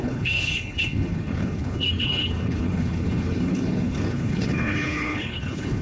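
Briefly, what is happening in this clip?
Many motorcycle engines running together in a packed group, rumbling steadily with occasional revs.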